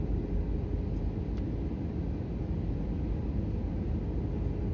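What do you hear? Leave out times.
Airbus A320 cabin noise in flight on descent: a steady low rumble of the engines and airflow, with a constant hum.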